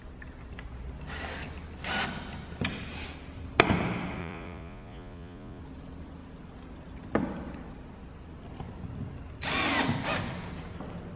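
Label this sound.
cordless drill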